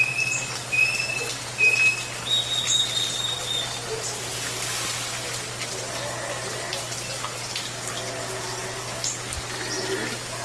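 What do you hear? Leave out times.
Birds calling with short, clear whistled notes.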